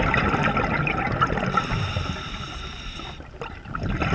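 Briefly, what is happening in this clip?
Scuba diver breathing through a regulator underwater.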